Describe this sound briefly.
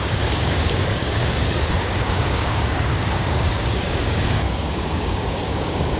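Water rushing steadily over a low concrete weir, a continuous spillway rush of falling and churning water.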